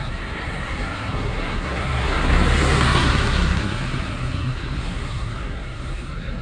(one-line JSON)
{"title": "彌陀公園, Kaohsiung City - Next to the park", "date": "2018-05-07 14:52:00", "description": "Next to the park, Traffic sound, Bird sound\nBinaural recordings, Sony PCM D100+ Soundman OKM II", "latitude": "22.79", "longitude": "120.25", "altitude": "7", "timezone": "Asia/Taipei"}